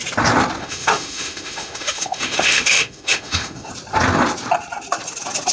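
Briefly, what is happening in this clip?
Plastic sink waste fittings being handled and fitted together by hand: irregular clicks, knocks and rustling.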